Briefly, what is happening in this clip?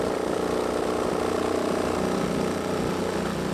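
Cordless oscillating multi-tool running steadily as it cuts an opening through an RV's side wall: one unbroken buzz that holds the same pitch throughout.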